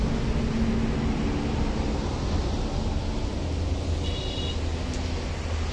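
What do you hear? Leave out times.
Heavy rain pouring steadily onto a wet road, a dense even hiss, with the low rumble of traffic passing on the wet road.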